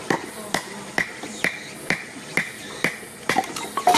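A knife is batoned through a wooden board: a wooden block knocks on the blade's spine at an even pace of about two strikes a second, driving it down to split kindling. About four seconds in, the board splits apart with a longer, louder crack.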